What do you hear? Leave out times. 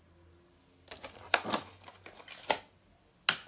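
A drinking glass set down on a glass tabletop with a sharp knock.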